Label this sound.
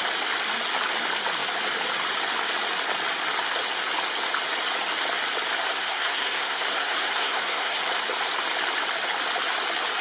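water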